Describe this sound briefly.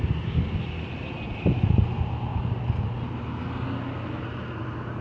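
Light city street traffic.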